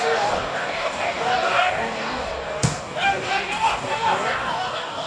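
Scattered shouts and calls from players and spectators at a football match, with one sharp thud about halfway through.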